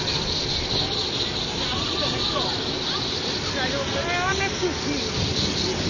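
Steady mechanical drone of a kiddie dragon roller coaster and the fairground machinery around it, the coaster's train running on its steel track close by. Children's voices call out over it in rising and falling cries, about two and four seconds in.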